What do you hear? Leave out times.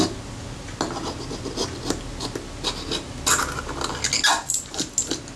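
Irregular scratching and clicking of a thin metal tool scraping old adhesive out of the recesses in a Kodak Retina IIIS camera's metal base-plate casting.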